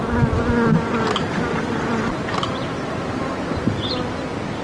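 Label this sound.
insect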